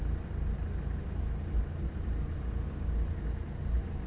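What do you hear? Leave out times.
Steady low rumble of motor vehicles heard from inside a stopped car, as a motorcade of SUVs, pickups and vans drives past.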